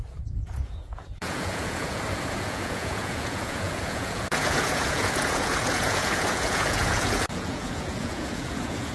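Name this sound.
stream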